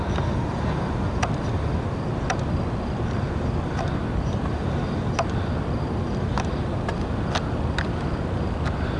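Crickets trilling faintly and steadily over a low background rumble, with a few scattered sharp clicks.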